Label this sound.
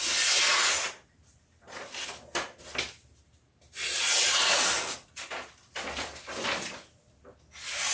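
knife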